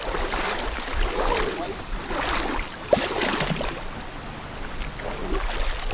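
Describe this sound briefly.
Kayak paddle strokes.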